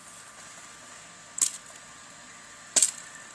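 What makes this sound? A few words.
click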